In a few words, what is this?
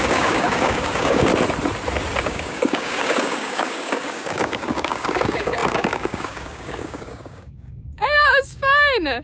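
sled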